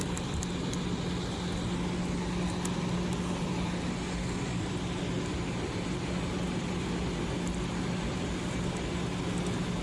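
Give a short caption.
Cabin noise of an Airbus A319 taxiing after landing: the engines running at idle with a steady hum under an even rush of air.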